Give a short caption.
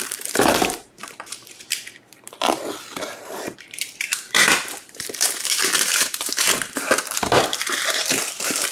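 Plastic packaging crinkling and being torn open in rustling spells, with a few sharp knocks in between.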